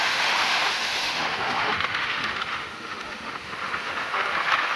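Steady rushing noise of a boat under way on open water: wind buffeting the microphone and water running past the hull. It eases a little about three seconds in, then builds again.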